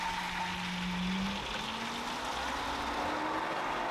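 Pool pump motor starting up and ramping its speed: a steady hum whose pitch climbs, stepping higher about a second in and rising again later. A rushing noise grows louder as it speeds up.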